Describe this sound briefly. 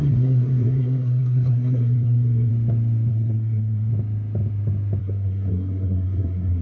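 TVR Cerbera 4.5's V8 engine heard from inside the car.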